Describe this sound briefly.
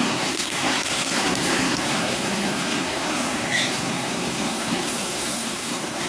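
Food sizzling on heat: a steady hiss with scattered crackles and pops.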